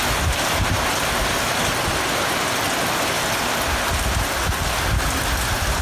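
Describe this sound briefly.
Steady monsoon rain falling on garden foliage and wet ground: a continuous, even hiss.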